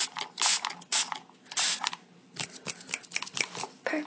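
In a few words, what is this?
spray bottle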